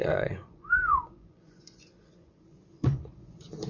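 One short whistled note about a second in, rising and then falling in pitch. A single sharp click follows about three seconds in.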